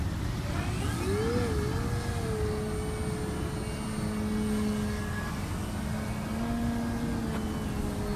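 Radio-controlled Extra 330SC aerobatic model airplane flying overhead, its motor and propeller giving a steady drone. The pitch wavers and climbs about a second in, then holds level while the plane manoeuvres.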